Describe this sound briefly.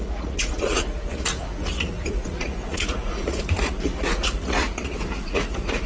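Close-miked chewing and mouth smacks of a person eating rice and fish curry by hand: irregular wet clicks and crunches over a steady low hum.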